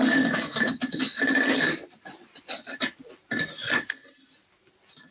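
Steel point of a pair of dividers scratching a rough circle into the end-grain face of a birch blank: two long scratching strokes, then fainter scrapes and one short stroke near the end.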